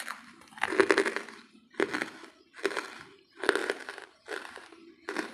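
Hard wood charcoal being chewed: about seven crisp crunches, roughly one a second, each a short burst of brittle cracking.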